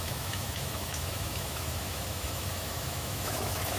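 A steady low mechanical hum, with faint scattered ticks and crackles of food frying in a pan.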